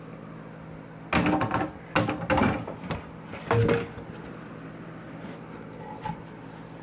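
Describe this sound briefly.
Wooden boards knocking and clattering as a freshly cut board is lifted and handled on the miter saw table.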